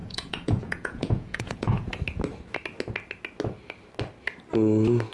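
An irregular run of short, sharp clicks, three or four a second. About a second from the end comes a man's short hummed note, then a brief pause.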